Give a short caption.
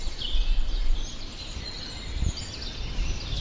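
Small songbirds chirping and twittering in quick, repeated notes.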